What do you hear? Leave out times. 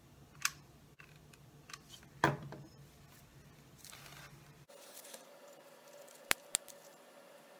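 Scissors snipping thin plastic soda-bottle sheet: a few scattered sharp snips and clicks.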